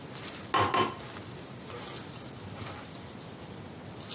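Hand squeezing and rubbing crumbly dough and flour in a glass bowl, a soft gritty rustle. About half a second in come two sharp knocks, a fifth of a second apart, the loudest sounds here.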